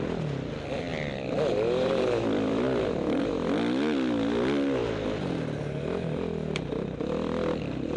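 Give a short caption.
Off-road motorcycle engine heard from on board, running hard with its pitch rising and falling over and over as the throttle is opened and closed along the sandy track.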